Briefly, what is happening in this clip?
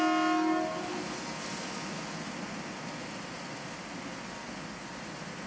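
A KAI diesel-electric locomotive hauls a passenger train along the platform with a steady running rumble.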